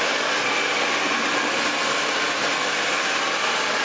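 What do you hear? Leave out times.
Handheld hair dryer blowing hair.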